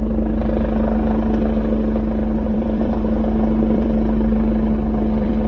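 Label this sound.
helicopter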